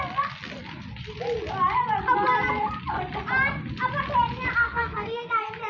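Several children playing, with high-pitched shouts and excited calls overlapping one another. The voices grow busier about a second in.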